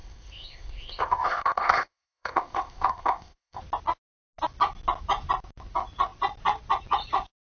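Hens clucking in a steady run of short clucks, about five a second, with a denser burst of clucking a little before and brief gaps where the audio cuts out completely.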